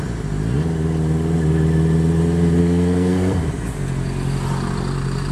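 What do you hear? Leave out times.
Motorcycle engine pulling away.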